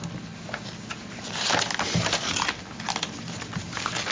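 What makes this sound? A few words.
paper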